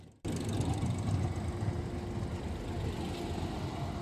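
Alstom TFS tram passing close by: a steady low rumble of wheels and running gear with a faint steady motor hum. It starts abruptly about half a second in.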